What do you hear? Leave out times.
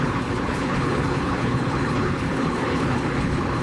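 Union Pacific EMD GP-series ('Geep') diesel-electric locomotive's diesel engine running steadily as it switches through the station tracks.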